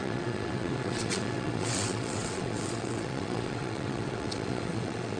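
A steady low electrical hum with a faint hiss of room noise. A few soft clicks and a brief rustle come about one and a half seconds in.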